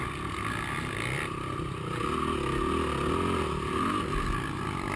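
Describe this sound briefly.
Honda TRX450R quad's single-cylinder four-stroke engine revving up and down under race throttle.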